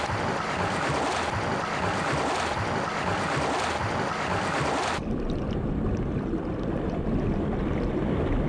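Rushing whooshes swelling and fading about once a second. From about five seconds in they give way to a duller, lower rumbling noise.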